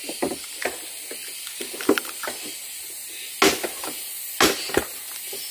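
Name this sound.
knocking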